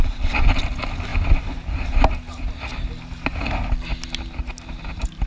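Small waves washing at the shoreline under rumbling wind noise on the microphone, with scattered knocks and a faint steady low hum.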